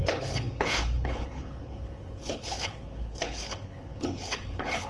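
Kitchen knife slicing bird's eye chilies on a plastic cutting board: about a dozen short, irregular cutting strokes, each a quick tap and scrape of the blade on the board.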